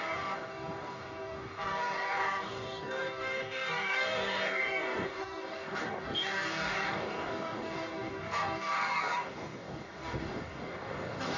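Truck air horns blowing a series of long, chord-like blasts, one every second or two, as a convoy of trucks drives past, with the trucks' engines running underneath.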